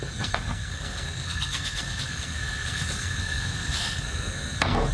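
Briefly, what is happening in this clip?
Kitchen handling sounds.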